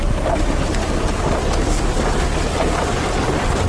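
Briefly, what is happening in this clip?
Lada Niva driving slowly through tall dry steppe grass: stalks swishing, crackling and ticking against the body and the side-mounted camera, over a steady low engine rumble and wind.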